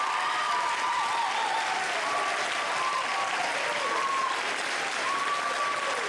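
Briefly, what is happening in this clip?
Audience applauding.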